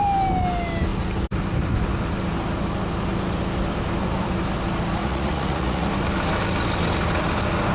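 Fire engine siren winding down, a single falling tone that fades out about half a second in, over a steady low rumble.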